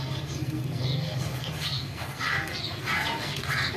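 Small birds chirping repeatedly in short, separate calls, over a steady low hum.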